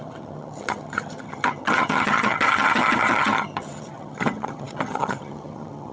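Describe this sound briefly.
Plastic five-gallon buckets being handled and set down on the floor: a series of knocks and clicks.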